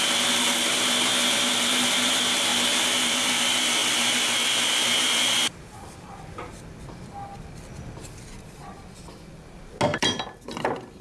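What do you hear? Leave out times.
Belt grinder running with a workpiece pressed against the moving belt.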